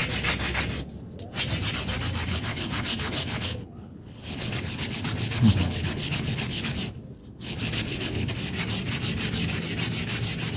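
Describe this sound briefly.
Coarse sandpaper scrubbed in quick back-and-forth strokes along a steel sharpening rod, scouring off rust. It comes in four bursts with three short pauses between them.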